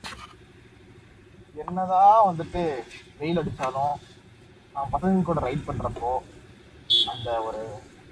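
Men's voices talking in short bursts over a motorcycle engine idling with a steady hum.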